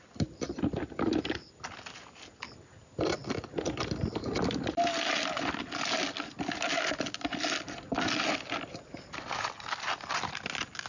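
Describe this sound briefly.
Sliced star fruit being handled in a plastic colander and packed into a glass jar.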